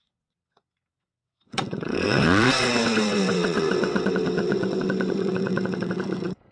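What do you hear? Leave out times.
A 1979 Yamaha MR50's small two-stroke single-cylinder engine fires up on one push of the kickstarter, now that its dirty contact points have been cleaned.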